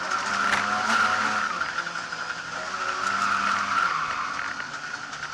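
Lada 2101 rally car driven hard, heard from inside the cabin: the engine revs rise and drop several times while the tyres squeal and skid steadily.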